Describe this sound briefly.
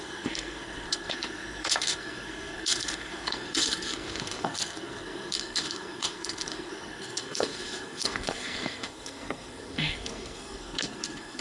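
Aprilia SR50R scooter's carburetted 50cc two-stroke engine being started from cold in snow. A long string of clicks and knocks.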